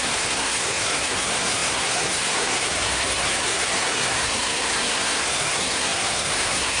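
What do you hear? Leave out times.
Heavy rain pouring down, a steady even hiss.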